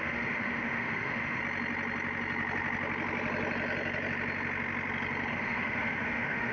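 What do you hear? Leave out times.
Komatsu PC50MR-2 mini excavator's diesel engine idling steadily with its hydraulic pump running, a constant hum with a high-pitched edge and no change in speed, on a machine whose hydraulic system is weak.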